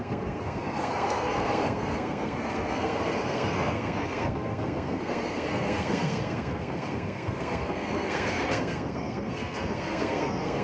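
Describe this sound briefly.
Passenger train running through a tunnel: a loud, steady rumble and rattle of wheels and carriages, echoing off the tunnel walls.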